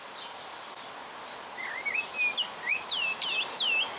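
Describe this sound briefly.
Garden birds chirping and singing over a steady outdoor background noise.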